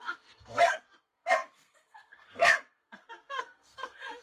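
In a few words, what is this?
dog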